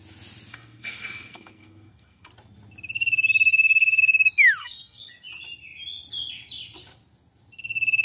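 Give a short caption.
Young common iora singing: long, level whistles that each end in a sharp downward drop, about six in turn, with scratchy chattering notes between them.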